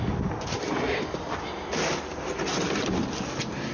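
A house's side door being opened and passed through: scraping and knocking noises, with a sharp knock at the start and another just before the end.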